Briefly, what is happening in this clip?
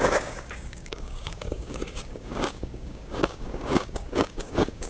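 Close-up crunching and chewing of frozen shaved ice coated in matcha powder, a dense run of crisp crunches, with a spoon scraping and scooping the ice.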